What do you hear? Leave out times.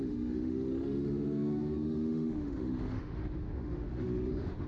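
Asian Beast 250 dirt bike's 249cc air-cooled four-stroke engine running under way at a steady, moderate throttle.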